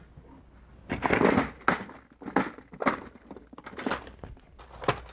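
Hand tools clattering as a pair of pliers is picked out and handled: a string of short knocks and rattles spread over several seconds.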